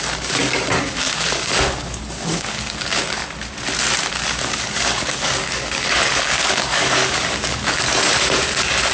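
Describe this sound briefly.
Bubble wrap crinkling and rustling as it is pulled apart and unwrapped by hand, in irregular stretches.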